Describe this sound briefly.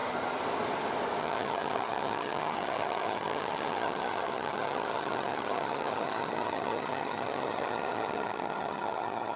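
Long-distance passenger train rolling past behind an EP07 electric locomotive.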